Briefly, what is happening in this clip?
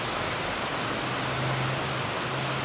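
Steady rain falling on leafy trees, a constant even hiss.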